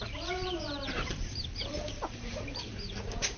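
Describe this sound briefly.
A small flock of chickens clucking softly as they feed, with thin peeping from chicks.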